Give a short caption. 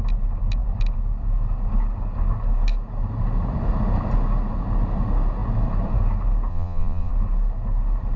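2006 Jeep Wrangler Unlimited's 4.0-litre straight-six engine running with the tyres on a rough dirt road at low speed: a steady low rumble with a few sharp clicks and rattles along the way.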